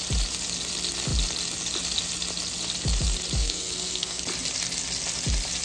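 Pork chops sizzling in hot oil in a frying pan: a steady hiss that starts suddenly just after the start.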